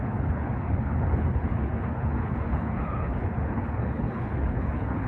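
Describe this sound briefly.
Steady low rumbling background noise with no distinct events in it.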